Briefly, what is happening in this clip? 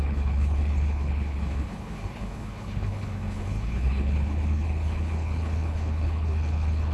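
Heavy diesel earthmoving machinery running: a deep, steady engine drone that eases off and picks up again a few times.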